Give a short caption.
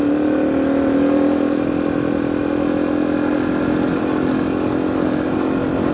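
Yamaha TW200's single-cylinder four-stroke engine running steadily as the motorcycle is ridden.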